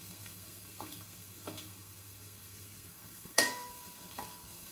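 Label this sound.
frying pan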